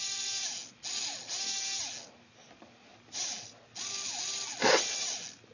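A small robot arm's motors and gears whirring in short bursts, about eight times, each with a whine that rises and falls in pitch as it moves a mascara wand in jerky steps.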